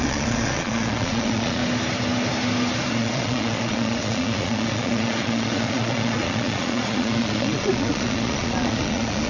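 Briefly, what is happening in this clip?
US Navy LCAC air-cushion landing craft running on its air cushion, its gas turbines, lift fans and two ducted propellers making a loud, steady rushing noise with a constant hum.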